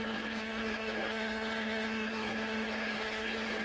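Electric blender running at a steady speed, its motor holding one unchanging pitch as it blends collard-green juice.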